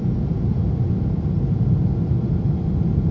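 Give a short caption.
Steady low rumble of a Boeing 777-200 in flight, heard from inside the passenger cabin: engine and airflow noise.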